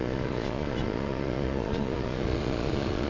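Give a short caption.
Steady hiss and hum of a hot air rework station blowing hot air onto a chip on a laptop logic board.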